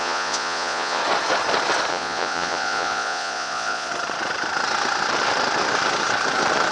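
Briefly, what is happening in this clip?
Engine of a small single-seat racing car heard from the cockpit at racing speed, its pitch rising and falling as the revs change through the corners.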